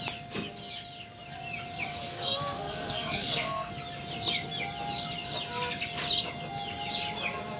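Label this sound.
chicken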